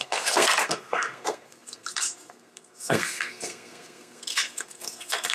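Paper and thin cardboard packaging inserts rustling and crinkling as they are pulled out of a flashlight box and handled, in irregular bursts with a sharper sound about two and a half seconds in.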